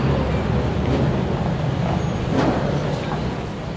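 A low, steady mechanical rumble that fades about three seconds in, with one short sharp sound just before it fades.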